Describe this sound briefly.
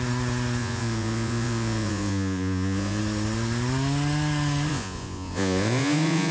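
Two-stroke chainsaw cutting through fallen aspen trunks and branches, its engine pitch rising and sagging again and again as it revs and loads in the cuts.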